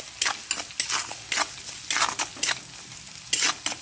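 Steel spatula stirring and scraping a ginger-turmeric paste frying in mustard oil in a kadai: a low sizzle under a run of irregular scrapes, the loudest a little before the end.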